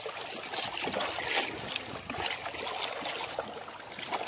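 Water sloshing and trickling as a fishing net is hauled in through shallow water, with several sharper splashes along the way.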